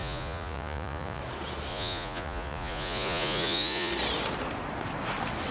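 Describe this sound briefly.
Radio-controlled 6x6 model truck driving over leaf litter.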